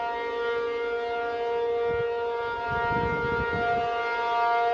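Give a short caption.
ACA P-50 rotating outdoor warning siren sounding a steady tone for its monthly test.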